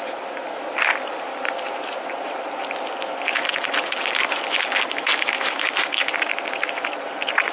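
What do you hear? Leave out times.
Gray squirrel cracking and chewing seeds and rummaging through the seed mix on a feeder tray.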